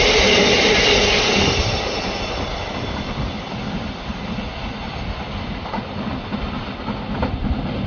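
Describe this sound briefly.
Freight train of box wagons running past at speed: wheels clattering and rumbling on the rails, with a thin high squeal from the wheels.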